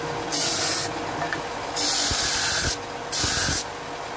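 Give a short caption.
Compact trim router running with a steady high whine as it routs the edge of a thin wooden strip.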